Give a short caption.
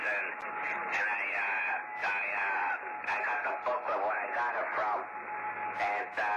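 A man talking over a CB radio received on lower sideband.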